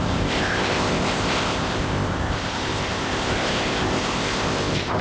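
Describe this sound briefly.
Sea surf breaking against boulders and washing up a sandy beach, with wind buffeting the microphone.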